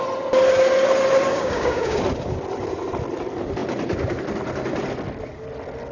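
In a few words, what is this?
electric motor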